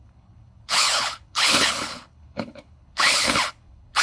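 Cordless drill running in four short bursts, each under a second with its pitch rising and falling, as it backs out the screws holding the air filter to its housing. A few light clicks come between the bursts.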